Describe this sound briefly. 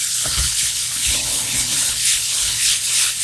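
Paper being peeled off an acrylic-painted gel printing plate: a faint, tacky crackle over a steady hiss.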